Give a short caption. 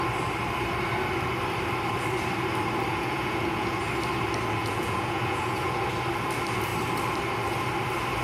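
Steady mechanical hum of room background.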